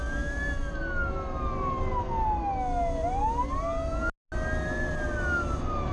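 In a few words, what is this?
siren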